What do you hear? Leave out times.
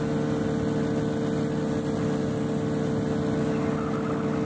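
Engine and propeller of a powered-paraglider trike running steadily in flight: a loud, constant drone with a strong unchanging hum, with no change in engine speed.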